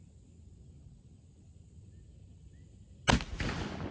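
A Lyman Great Plains muzzleloading rifle fires one shot of a 70-grain charge of 3F black powder about three seconds in: a single sharp report with an echo that fades over about a second and a half.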